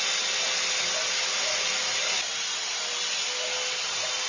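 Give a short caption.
Electric circular saw mounted upside down under a plank, running steadily with a constant whine while a laminate-faced board is fed across the blade, cutting a groove for a continuous cabinet handle.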